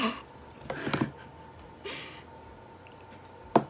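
Handling of a makeup highlighter palette and brush: a few short rustling noises, then two sharp clicks in quick succession near the end.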